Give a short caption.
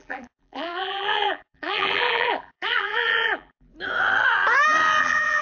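A person's voice making a whining, yawn-like noise in time with a cat's yawn: three short wails that rise and fall.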